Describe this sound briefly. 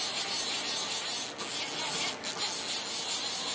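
Fanuc Alpha T10A drill-tap vertical machining center running with a loud, steady hissing rasp.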